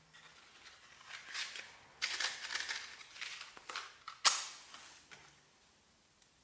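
A wooden match scraped along the side of a matchbox in several rasping strokes. About four and a half seconds in it catches with a sharp crack and a short fizz as it flares.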